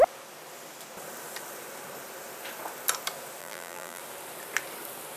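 Two quick rising whistle-like glides right at the start, then faint scattered clicks and taps of chopsticks and tableware while a lettuce wrap of grilled beef is folded by hand.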